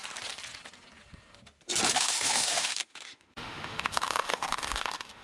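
Car tyre rolling over and squashing a cream-filled pastry on asphalt, with a loud squelching rush of noise for about a second, then, after a short break, candy canes cracking and snapping under the tyre in a quick run of sharp cracks.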